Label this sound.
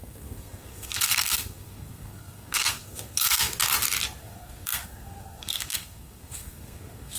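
plastic bricks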